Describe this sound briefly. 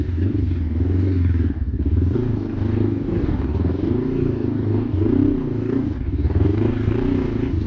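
Motorcycle engine running steadily at low revs.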